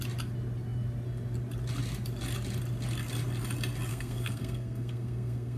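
Deco pen tape runner drawn down a paper planner page along a straight edge, making faint scattered small clicks and rustles as the tape rolls off, over a steady low hum.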